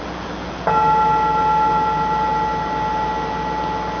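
A singing bowl struck once about a second in, ringing on with several steady tones that fade slowly, sounded to open a period of silent meditation.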